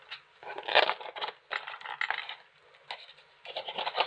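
Cardboard box being opened by hand, its flaps and cardboard insert scraping and rustling in several short bursts, the loudest about a second in.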